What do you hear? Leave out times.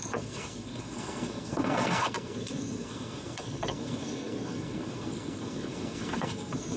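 Outdoor ambience by a pond: a steady low hum with faint bird chirps, broken by scattered sharp knocks and clicks.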